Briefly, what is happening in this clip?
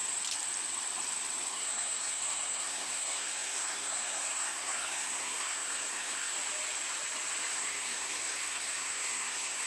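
Steady outdoor garden ambience: a high, unbroken insect drone over an even hiss.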